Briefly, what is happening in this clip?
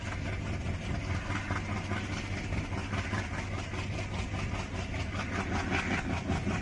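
EMD diesel locomotive (WDP4D) hauling an express train and working under load, heard from the coaches behind: its engine drones steadily over the running noise of the moving train.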